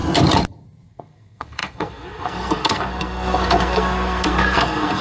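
A VHS cassette slotted into a video recorder: a few sharp clicks as it goes in, then the recorder's loading mechanism runs with a low motor whirr and clunks for a couple of seconds, stopping near the end.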